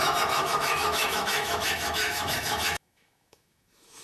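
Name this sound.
file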